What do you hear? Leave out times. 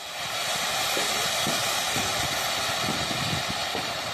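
Aerial fireworks crackling in long runs of rapid, dense pops, with stretches of steady hiss between the bursts.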